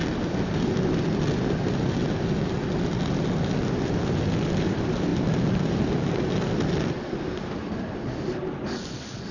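TIP TIG (hot-wire TIG) welding arc on 904 stainless steel under argon: a steady, noisy hum that stops about seven seconds in. A quieter steady background noise carries on after it.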